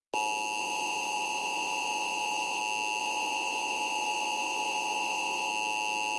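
Emergency Alert System attention signal: a steady, harsh two-tone alarm (the 853 Hz and 960 Hz pair) sounding without change. It starts abruptly about three-quarters of half a second in, after a short silence that follows the data header bursts, and announces the tornado warning.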